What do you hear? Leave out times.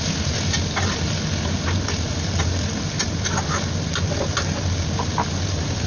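A flat metal spatula stirs and scrapes around a wok as sliced bitter gourd and potato fry in sizzling oil with onions and spices, with many short scrapes over a steady sizzle.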